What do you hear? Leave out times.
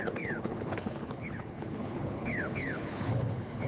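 Street traffic noise at an intersection.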